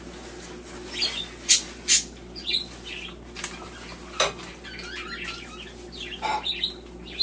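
A few sharp clicks and knocks of things being handled on a kitchen counter, with faint scattered chirps between them.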